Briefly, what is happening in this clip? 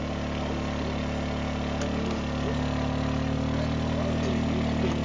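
An engine running steadily.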